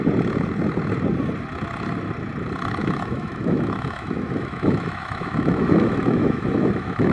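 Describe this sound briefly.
Kubota combine harvester running.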